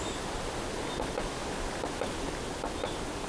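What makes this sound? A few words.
camera button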